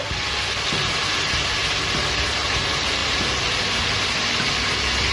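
Sliced tomatoes, onions and garlic sizzling steadily in hot oil in a pot on a gas stove, cooking down to release their juice.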